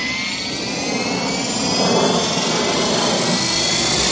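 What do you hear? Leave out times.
Thunder Tiger Mini Titan electric RC helicopter spooling up for takeoff: a rising whine from the motor and rotor head that grows steadily louder.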